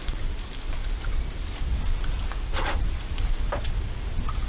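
Small clicks and rustles of hands loading a paper cartridge into the breech chamber of a muzzle-free Kammerlader percussion rifle, with two sharper clicks just before and after the three-second mark, over a steady low rumble.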